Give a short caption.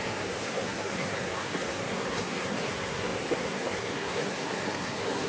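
Steady hum of reef aquarium pumps with an even wash of circulating water.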